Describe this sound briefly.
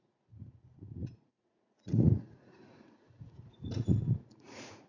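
Scattered handling noises.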